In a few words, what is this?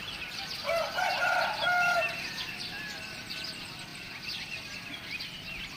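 rooster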